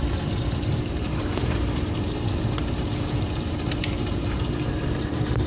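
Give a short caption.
Pet drinking fountain running: water trickling steadily over a steady pump hum.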